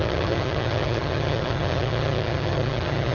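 Electric vibrating motors shaking the steel deck of a homemade gold washplant loaded with dirt. They run steadily, with a low hum under a dense rattling noise.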